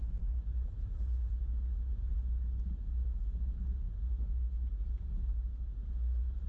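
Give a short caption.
Vehicle driving slowly on a rough gravel road, heard from inside through a windshield-mounted camera: a steady, heavy low rumble of engine and tyres, with a few faint ticks from the gravel.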